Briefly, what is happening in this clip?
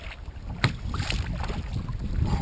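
Wind buffeting the microphone and water washing against a kayak hull on choppy open sea, with a few sharp clicks.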